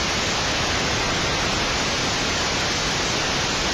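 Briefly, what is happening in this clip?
Loud, steady static hiss from a webcam microphone, even throughout.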